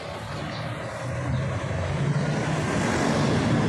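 Low engine rumble of a passing vehicle, growing steadily louder.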